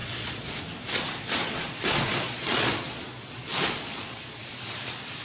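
Plastic trash bag liner rustling as it is opened up, in several short crinkles, the loudest about two and a half seconds in.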